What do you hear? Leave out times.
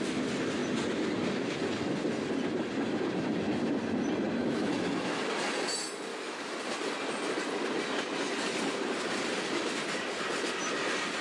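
A freight train of hopper, tank and box cars rolling past close by, with a steady rolling noise of the steel wheels on the rails.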